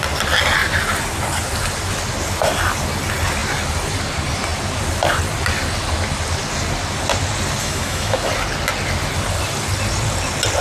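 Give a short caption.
Tomato slices frying in oil in a metal pan over campfire embers, sizzling steadily, with sharp clicks and scrapes of a metal utensil against the pan as they are turned.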